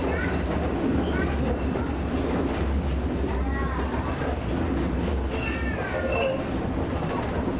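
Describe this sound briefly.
Former Toronto streetcar running on its track, heard from inside the car as a steady rumble of wheels and running gear.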